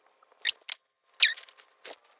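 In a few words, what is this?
puppy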